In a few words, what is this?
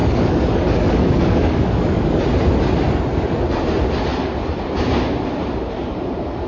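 subway train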